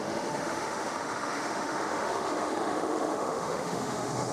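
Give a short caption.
Two large-scale model Class 52 'Western' diesel locomotives running past at the head of a train of coaches.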